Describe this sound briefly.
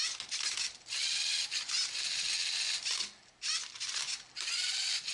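LEGO Mindstorms robot's electric motors and gear trains whirring in a quick series of short bursts with brief pauses between. Each burst carries a whine that rises and falls as the arm flips and the turntable turns a Rubik's cube.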